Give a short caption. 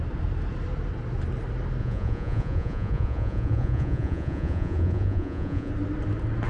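City street ambience: a steady low hum of distant traffic.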